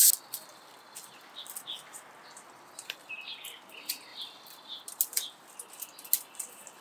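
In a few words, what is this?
bird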